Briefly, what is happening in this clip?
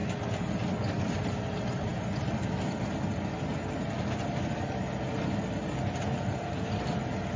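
Vintage Land Rover's engine running steadily, heard from inside the vehicle as it drives.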